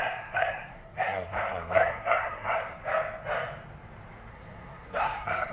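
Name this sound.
dog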